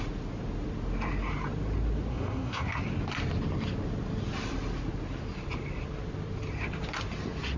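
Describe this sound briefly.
Paper sheets of a sticker book being turned and handled: scattered soft rustles and crisp flicks.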